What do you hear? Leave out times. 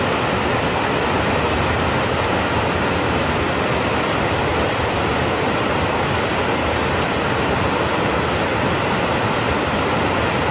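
Waterfall: a large cascade of white water falling over rock slabs, a loud, steady, even rush of water.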